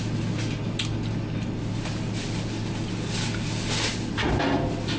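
Eating sounds: a fork clicking faintly against a plate a few times, then a mouthful taken and chewed near the end. A steady low hum runs underneath.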